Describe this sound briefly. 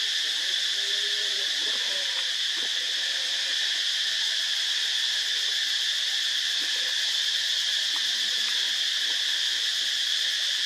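Steady, unbroken high-pitched drone of an outdoor insect chorus.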